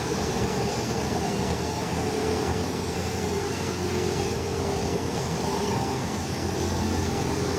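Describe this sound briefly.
Small motors of several bumper boats running steadily together, with the water churning around them.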